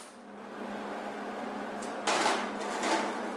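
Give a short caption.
MIG welding arc sizzling and crackling as a bead is run around a square steel tubing joint, over a steady low hum.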